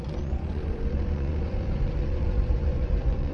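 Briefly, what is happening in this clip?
Optare Solo SR bus's diesel engine heard from inside the rear of the saloon, running with a steady hum.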